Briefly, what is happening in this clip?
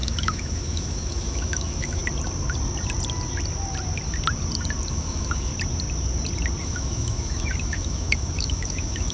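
Shallow stream trickling over stones.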